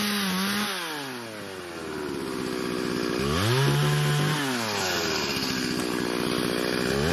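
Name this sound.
chainsaw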